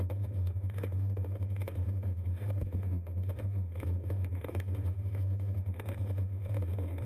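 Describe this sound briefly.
Loud, steady low rumble of wind and road vibration picked up by a seat-post-mounted GoPro Hero 2 while the bicycle rolls along the road.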